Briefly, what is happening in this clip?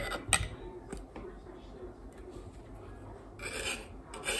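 Knife blade scraping excess wax off the metal head of a vintage fireman's axe in short rasping strokes, in two groups, with a couple of knocks in between as the axe is handled.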